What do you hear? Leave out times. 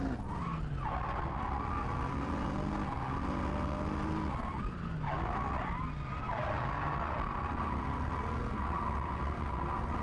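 Ford Scorpio drift car's engine at high revs, heard from inside the cabin, its pitch rising and dropping over and over as the throttle is worked, with tyres squealing as the car slides.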